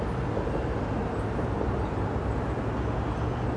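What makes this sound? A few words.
diesel engine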